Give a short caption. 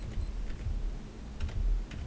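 Typing on a computer keyboard: a run of irregular keystroke clicks over a low background hum.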